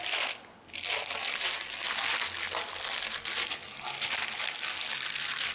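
Clear plastic wrapping crinkling as it is worked off a long plastic antenna element by hand, with a short pause about half a second in.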